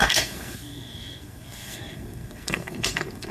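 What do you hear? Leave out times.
Wooden toy railway engines and track pieces clattering as they are handled on the track.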